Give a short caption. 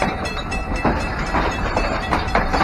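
Passenger railroad coaches rolling past on jointed track, their wheels clicking and knocking irregularly over a steady low rumble.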